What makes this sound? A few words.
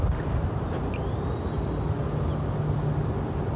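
outdoor ambience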